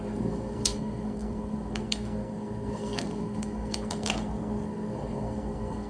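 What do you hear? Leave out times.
Small scattered clicks, crinkles and wet mouth sounds as a plastic-sleeved freezer pop is squeezed and sucked, over a steady low hum.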